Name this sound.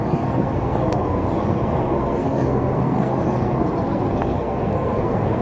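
bird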